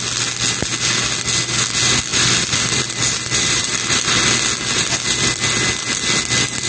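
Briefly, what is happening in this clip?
Continuous crackling of a stick-welding arc as the electrode burns on steel, one unbroken bead with no pause.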